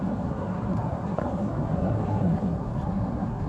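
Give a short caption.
Steady low roar inside the cabin of a Boeing 777-300ER in flight: the drone of its GE90 engines blended with the rush of air along the fuselage.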